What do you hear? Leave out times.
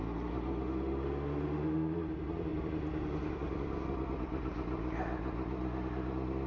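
Suzuki GSX-R600 sport bike's inline-four engine pulling away and riding at low speed.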